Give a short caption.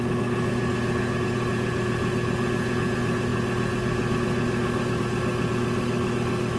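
Electric potter's wheel motor running with a steady hum while a porcelain pot is trimmed on it.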